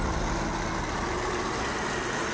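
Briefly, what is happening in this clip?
Simulated engine rumble from a Heng Long 1/16 Leopard 2A6 RC tank's sound unit as the tank drives, steady and loud.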